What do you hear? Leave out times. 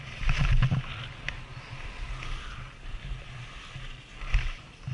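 Skis hissing and scraping over packed snow on a downhill run.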